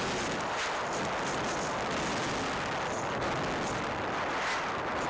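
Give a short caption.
Steady, loud engine and wind noise of a light aircraft in flight, heard from the cabin.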